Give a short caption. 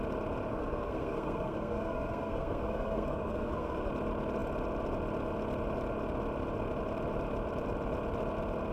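Freshly overhauled motorcycle engine running at a steady cruising speed, heard from on board inside a road tunnel, its note holding one pitch over a low rumble.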